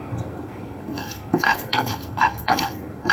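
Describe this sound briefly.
A spatula scraping and stirring cumin, coriander and sesame seeds as they dry-roast in a nonstick pan, the seeds rattling against the pan.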